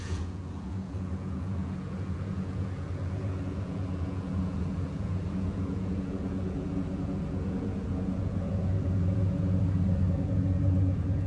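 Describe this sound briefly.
1986 Chevrolet Monte Carlo SS's 5.0-litre V8 (L69 305) cold-started.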